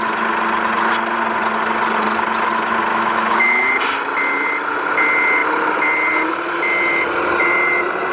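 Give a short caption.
Simulated diesel engine sound from the onboard sound module of a radio-controlled Liebherr LRT 1100-2.1 crane model: idling steadily.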